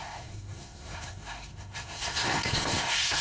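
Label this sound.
paper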